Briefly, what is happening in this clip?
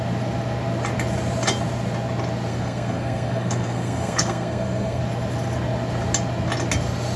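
Light metallic clicks and clinks, scattered and irregular, as a steel T-bar tap handle is turned and reset on a large pipe-thread tap cutting new threads in a chainsaw cylinder's spark plug hole, over a steady low machine hum.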